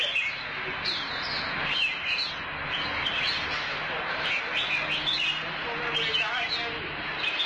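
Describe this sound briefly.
Red-whiskered bulbuls singing together in a dense chorus of short, overlapping whistled and chirping phrases, with a murmur of voices beneath.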